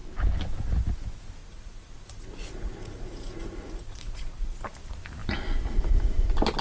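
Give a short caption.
Close handling noise from fitting small plastic model-kit parts: scattered light clicks and taps, fingers rubbing on plastic, and a few low bumps right at the microphone.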